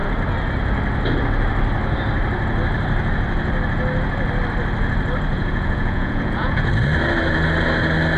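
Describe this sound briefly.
Steady background noise with one sharp click.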